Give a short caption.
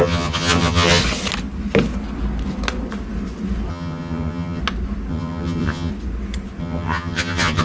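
A small cardboard box handled and opened.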